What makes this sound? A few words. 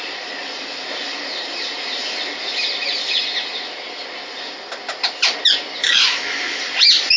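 parakeet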